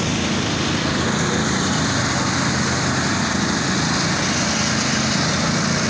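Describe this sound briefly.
Asphalt paver's diesel engine running steadily at an even speed, a constant drone that doesn't rise or fall.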